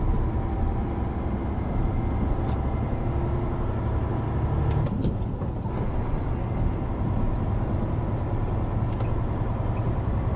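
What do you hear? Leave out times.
A large truck's diesel engine and tyre noise, heard from inside the cab as it drives at speed.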